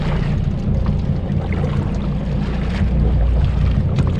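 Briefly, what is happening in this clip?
The boat's engine idles with a steady low hum, while wind on the microphone and water round the hull make a rushing noise over it.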